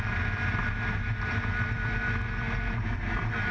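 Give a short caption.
Group A rally car's engine heard from inside the cockpit at racing speed, revving hard.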